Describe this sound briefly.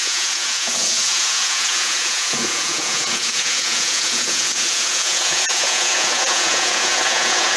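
Diced raw potatoes hitting very hot rendered pork fat (salo) over a high gas flame.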